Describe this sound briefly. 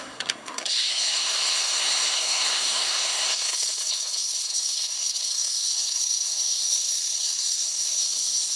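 Angle grinder with a cut-off wheel cutting through the steel mounting bolts of a wheel hub assembly to shorten them.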